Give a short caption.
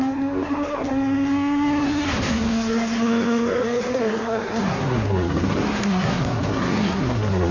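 MV Agusta four-stroke Grand Prix racing motorcycle engine revved hard in repeated throttle blips.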